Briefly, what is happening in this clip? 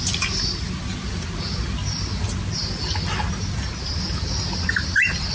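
Eight-day-old Siberian husky puppies squeaking.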